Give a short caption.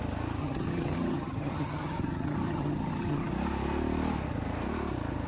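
An off-road vehicle's engine running loudly throughout, its pitch rising and falling continually as the throttle changes.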